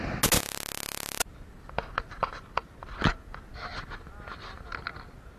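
Handling noise on a small action camera: a loud scraping rustle lasting about a second, then a run of sharp clicks and knocks, the loudest about three seconds in, followed by faint high chirps.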